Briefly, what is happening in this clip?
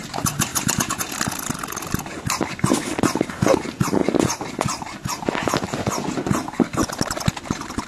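Handheld brake-bleeding vacuum pump being worked by hand to pull a vacuum on a homemade epoxy vacuum chamber: a run of irregular short clicks and knocks from the pump's handle and valves.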